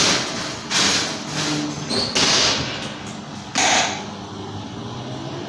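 A kitchen oven being loaded with a tray of cashew nuts: the oven door and tray make several scraping, rushing noises, with two sharp knocks, the loudest, about two and three quarters and three and a half seconds in.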